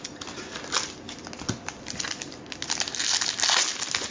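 Foil-lined wrapper of a Topps baseball card pack being torn open and crinkled by hand, in scattered crackles that grow denser and louder about three seconds in.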